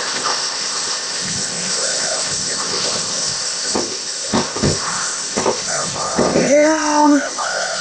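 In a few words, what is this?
hiss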